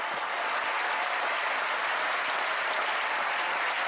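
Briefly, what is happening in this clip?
Large arena crowd applauding steadily, a dense, unbroken clapping.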